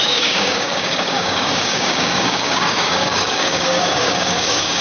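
Steady mechanical running noise with a low, even hum, like engines or motors running at a fairground ride.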